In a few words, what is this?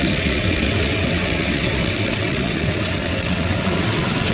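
engine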